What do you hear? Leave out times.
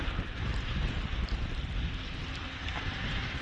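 Wind buffeting the microphone and wet tyre noise from a bicycle riding on a slushy, wet road.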